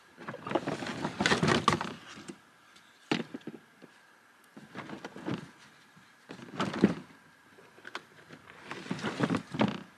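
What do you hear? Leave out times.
Split firewood being handled out of a plastic storage tote: intermittent wooden knocks and clatter with rustling, several sharp single knocks between longer stretches of handling.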